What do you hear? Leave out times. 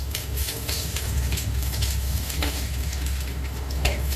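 Chopped garlic sizzling and crackling in a little hot oil in a metal pot.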